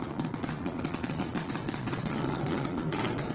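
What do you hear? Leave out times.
Two-stroke speed boat petrol engine running on the bench just after starting, uneven and clattery.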